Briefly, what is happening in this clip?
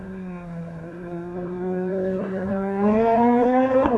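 Rally car engine revving hard up and down through its gears as the car climbs the mountain stage, getting steadily louder as it approaches.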